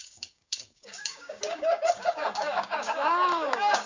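Several people laughing together, overlapping and loud from about a second in, after a few short sounds in the first second.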